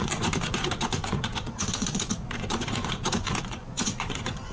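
Typing on a computer keyboard: a quick, uneven run of key clicks with a few short pauses.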